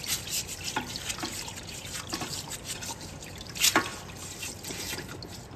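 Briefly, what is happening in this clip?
Rapid, continuous rubbing strokes of an abrasive on metal, dressing a gasket sealing face from a Detroit Diesel 6-71's cooling system flat so it will seal. A couple of sharper knocks stand out.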